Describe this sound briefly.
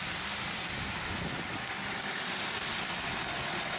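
Cars driving past at low speed: engine hum and tyre rush.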